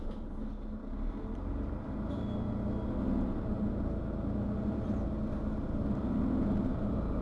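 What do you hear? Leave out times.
Mercedes-Benz Citaro Facelift city bus's rear engine running at a standstill.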